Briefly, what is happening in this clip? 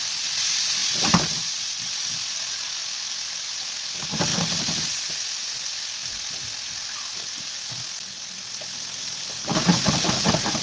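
Meatballs with chopped onions and bell peppers sizzling in a frying pan with a steady hiss.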